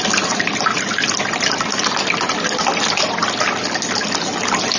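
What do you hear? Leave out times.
Water from a small aquarium-pump cement tabletop fountain trickling and splashing steadily down its cement steps into a pebble-filled basin, with fine dripping.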